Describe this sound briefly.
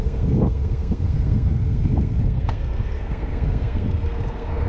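Wind rushing over a bike-mounted action camera while riding, a steady low rumble, mixed with road traffic passing alongside. A faint steady hum runs under it, and there are a few light clicks and bumps.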